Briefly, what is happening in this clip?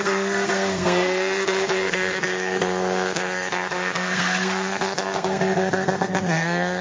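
4x4 SUV engine held at high revs while drifting.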